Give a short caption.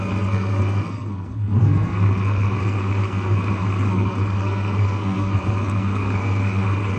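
Electric blender running, blending the mint drink.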